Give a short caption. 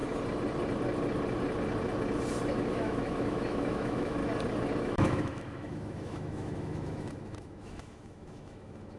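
Mercedes-Benz Citaro bus heard from inside the passenger saloon: a steady diesel engine drone with body rattles and road noise as it drives.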